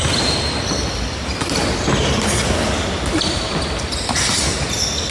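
Boxing sparring in a large gym hall: scattered thuds and knocks of punches and footwork, with a few brief high shoe squeaks on the floor, echoing over a low hall rumble.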